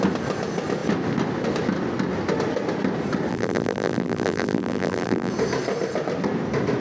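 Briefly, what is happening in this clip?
Snare drums of a marching drum corps played in a fast, continuous clatter of beats.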